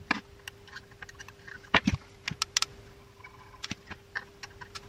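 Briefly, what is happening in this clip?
Small metal hardware being handled and fitted by hand onto a radio panel: irregular light clicks, taps and scrapes of screws, nuts and solder lugs.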